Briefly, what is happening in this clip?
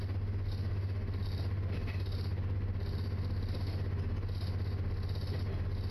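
Diesel railcar running at speed, heard from inside the passenger cabin: a steady low engine drone with the clatter of the train under way.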